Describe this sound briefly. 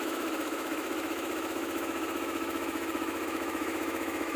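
CFMOTO CForce 520L ATV's single-cylinder engine idling steadily just after being started, freshly filled with new oil and a new filter. There is no tapping from the cylinder head, so the valve clearances are taken to be fine.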